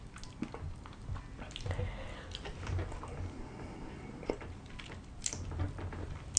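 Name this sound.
chewing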